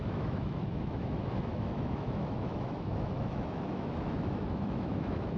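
Strong gusting wind buffeting the microphone: a loud, steady rumbling rush with no break.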